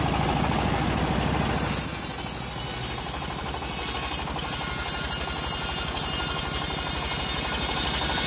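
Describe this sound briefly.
Homemade vertical bandsaw mill running steadily while slabs of teak are fed through the blade.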